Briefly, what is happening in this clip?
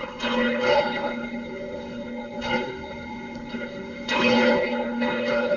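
Large church bells pealing.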